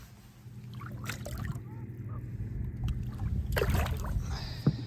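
A boat on the water with a steady low motor hum, and a few knocks and rattles on board, loudest about four seconds in.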